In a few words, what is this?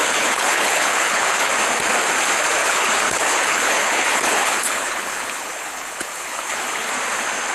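stream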